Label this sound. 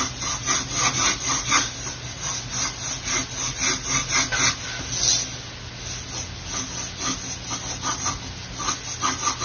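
pencil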